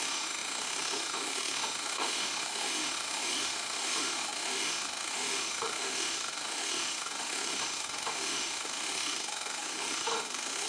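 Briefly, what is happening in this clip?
Hand-cranked winch of a material lift being wound to raise a heavy timber roof truss, its ratchet clicking rapidly and evenly.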